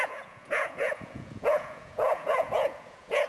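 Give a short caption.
Spanish Water Dog barking at sheep while herding.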